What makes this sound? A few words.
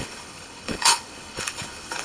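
airlock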